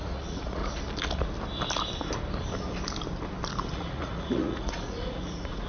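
Close-miked eating sounds: chewing and wet mouth smacks of someone eating rice mixed with beetroot bharta by hand, with sharp clicks scattered irregularly throughout.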